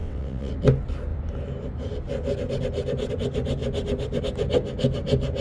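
Rocktrail pocket knife blade shaving curls off a wooden stick: a scraping with a sharp click about half a second in, turning from about one and a half seconds in into a fast run of small ticks as the blade draws down the wood. The blade could be sharper.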